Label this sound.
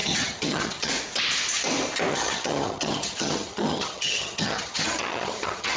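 brick wall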